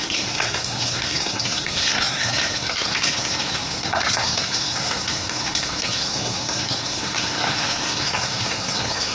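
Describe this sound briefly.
Pork meat patties frying in hot oil in a frying pan: a steady sizzle with many small crackles and a few sharper pops.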